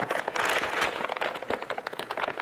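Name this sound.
plastic packaging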